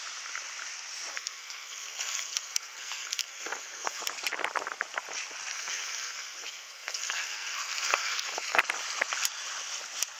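Seawater sloshing and splashing at the rocky shoreline as a landing net is worked in the water around a hooked squid. Sharp splashes come in two bunches, the loudest about eight and a half seconds in.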